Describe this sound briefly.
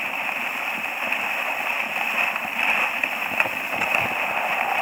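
Dynastar skis sliding and scraping over packed, groomed snow in a steady hiss, with occasional small clicks and knocks from the skis. The sound is heard close up from a camera strapped to the ski boot.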